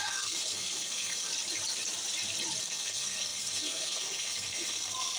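Chapli kabab patties shallow-frying in ghee in a nonstick pan: a steady sizzle with small crackles.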